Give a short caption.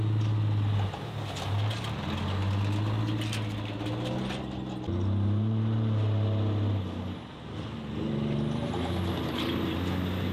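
Tatra off-road trucks' diesel engines labouring and revving as they climb and churn through mud and dirt, the engine pitch rising and falling with the throttle. The engine sound changes abruptly several times.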